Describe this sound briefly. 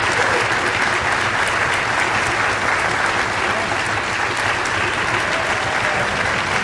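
Sustained applause from a concert-hall audience and the orchestra's players.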